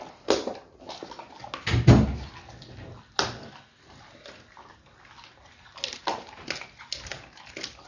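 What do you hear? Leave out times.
Polish Tatra Sheepdog gnawing a dried beef ear, with irregular crunches and clicks of chewing.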